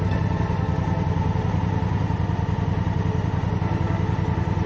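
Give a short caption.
Large adventure motorcycle engine running steadily while the bike is ridden, with only slight changes in engine note.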